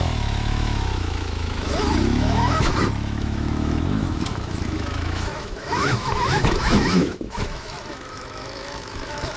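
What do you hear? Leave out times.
Enduro motorcycle engine revving in repeated rising and falling bursts as a rider climbs a rough trail.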